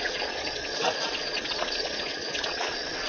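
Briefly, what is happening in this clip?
Elephants drinking at a waterhole.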